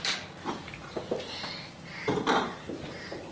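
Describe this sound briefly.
A few light knocks and clatters of small objects on a plastic high-chair tray.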